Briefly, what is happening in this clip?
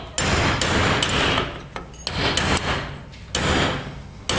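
Hammer blows driving a broken-off piece out of an AMC Javelin steel door hinge clamped in a bench vise: a run of irregular sharp metal strikes.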